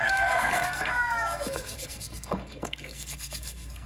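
Eggs being scrubbed with an abrasive scouring pad in a basin of water: rubbing with a few light clicks of shell. A drawn-out call that slides down in pitch fills the first second and a half and is the loudest sound.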